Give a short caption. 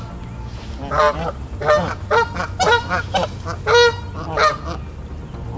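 Canada geese honking: a series of about a dozen short, repeated honks.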